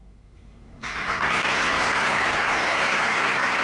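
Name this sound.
audience applause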